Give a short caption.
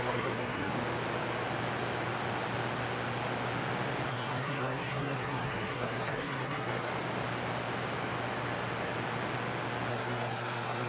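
Steady rushing static from a CB radio's speaker on receive on channel 28, with a faint low hum under it and no voice coming through. It is band noise on skip while the S-meter shows a weak incoming signal.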